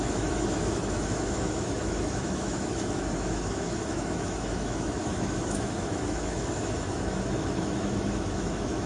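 Steady, even low vehicle rumble heard from inside a car's cabin while it stands still.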